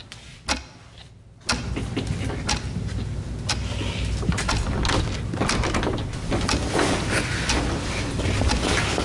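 Wall clock ticking about once a second over low classroom room noise, with small clicks and rustles.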